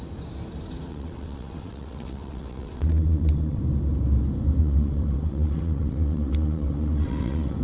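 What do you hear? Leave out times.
Road and engine rumble heard from inside a moving car's cabin.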